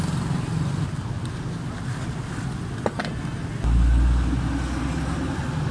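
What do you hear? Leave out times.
Steady road traffic and vehicle noise.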